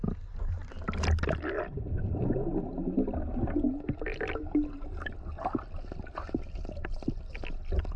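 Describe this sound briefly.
Underwater sound picked up by a submerged action camera: gurgling bubbles from a swimmer exhaling, with many sharp crackling clicks of water.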